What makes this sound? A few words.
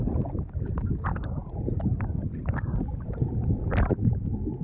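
water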